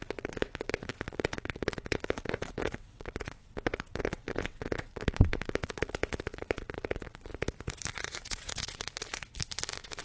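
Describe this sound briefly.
Close-up crackling and crinkling from a chocolate bar being handled and broken next to the microphone as an ASMR trigger: a dense, unbroken run of small crackles and clicks.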